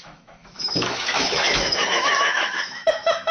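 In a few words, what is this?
bathtub water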